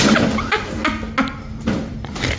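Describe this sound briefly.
Nylon fabric and frame of a pop-up privacy tent rustling and snapping as it is stood up and set.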